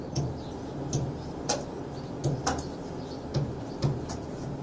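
A marker pen tapping and scratching on a writing board as Hindi letters are written: several faint, irregularly spaced ticks.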